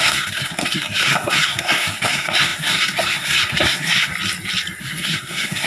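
Urad dal and peanuts sizzling in hot oil in a nonstick kadai while a wooden spatula stirs them, with frequent small crackles and scrapes over a steady hiss.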